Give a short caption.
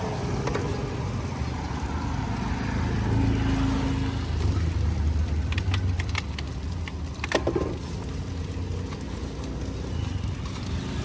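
Metal spatula scraping and clanking against a large steel wok as fried noodles are stirred, with irregular sharp clicks over a steady low rumble.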